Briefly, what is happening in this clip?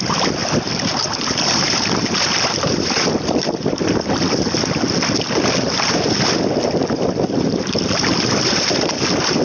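Wind buffeting the microphone, with choppy water slapping and splashing against a kayak's hull: a steady rush broken by frequent small splashes.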